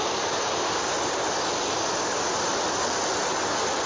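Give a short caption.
Large waterfall: falling water in a loud, steady rush that never lets up.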